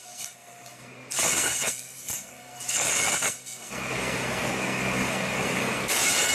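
Bamboo satay-skewer slicer with two planers running, its motor humming steadily while bamboo strips are fed through its rollers and cutters. Each pass is a burst of shaving noise: two short ones, a long even pass in the middle, and the loudest burst just after six seconds in.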